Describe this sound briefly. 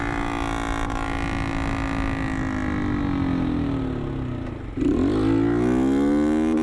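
Honda CG 160-family motorcycle's single-cylinder engine running through a modified Toruna exhaust, very loud and close to a bare pipe, heard from a helmet camera while riding. The engine note holds and sags as the throttle eases.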